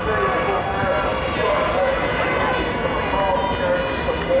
Castle Donington, UK - British Motorcycle Grand Prix 2003 ... moto grand prix ...
Race ... part two ... Starkeys ... Donington Park ... 990cc four strokes and 500cc two strokes ... race plus associated noise ... air horns ... planes flying into East Midlands airport ...
Derby, UK, 13 July 2003, 14:30